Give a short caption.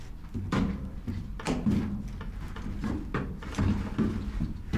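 Someone rummaging through debris and junk.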